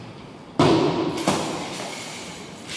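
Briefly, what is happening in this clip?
Thuds and sharp knocks from a tai chi spear routine, echoing in a large hall.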